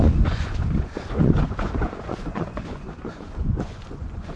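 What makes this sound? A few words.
wind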